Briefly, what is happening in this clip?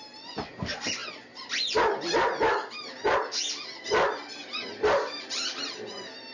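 A dog barking repeatedly in short sharp barks, mixed with the high squeaks of a squeaky rubber chicken toy.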